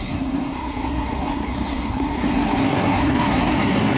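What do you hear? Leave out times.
Mack LEU garbage truck with a McNeilus Contender body and Curotto-Can arm idling with a steady engine hum.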